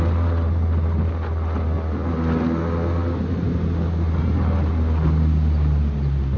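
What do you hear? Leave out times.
QJMotor SRK 400 parallel-twin motorcycle engine and exhaust running under way, its note rising and easing a little with the throttle.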